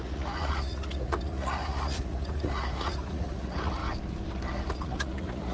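A steady low rumble with scattered light clicks and small rattles of fishing gear on a kayak.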